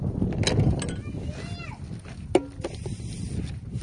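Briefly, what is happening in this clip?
Scattered clinks and knocks of metal pots and dishes being handled and washed in a plastic basin.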